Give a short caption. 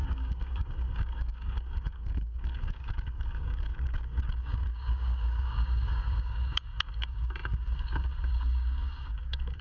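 Steady low wind rumble on an action camera's microphone while cycling, over the noise of passing road and highway traffic. Scattered sharp clicks and knocks from bumps in the path.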